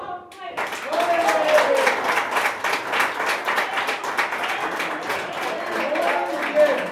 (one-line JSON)
{"title": "Calle Carretera, Villarquemado, Teruel, Spain - Jota in Villarquemado", "date": "2020-09-12 17:16:00", "description": "2 Jotas, regional traditional songs, sang at a celebration in a restaurant. From outside in the distance is someone hammering, and nearby are sounds from people talking outside, children playing, and the road.\nRecorded on a Zoom H2n internal mics.", "latitude": "40.52", "longitude": "-1.26", "altitude": "1004", "timezone": "Europe/Madrid"}